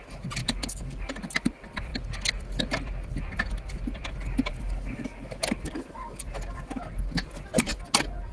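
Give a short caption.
Scattered metallic clicks and taps of an open-end spanner working the brake pipe fittings and bolts on a car's brake master cylinder.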